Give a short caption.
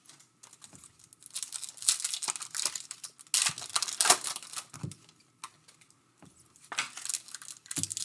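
Foil wrappers of Topps Chrome trading-card packs crinkling and tearing as they are opened by hand, in short irregular bursts with brief pauses.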